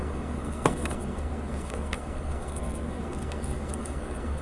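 Folded, tape-wrapped paper being handled and bent by hand: faint rustling with a short crackle about a second in, over a low steady hum.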